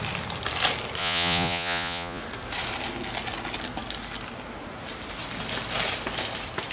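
Scattered light clicks and clinks of utensils and containers against ceramic bowls, with a plastic packet crinkling, as bowls of noodle soup are seasoned.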